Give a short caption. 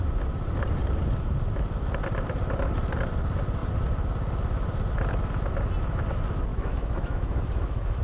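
Motorbike engine running steadily at cruising speed, buried under heavy wind rumble on the microphone.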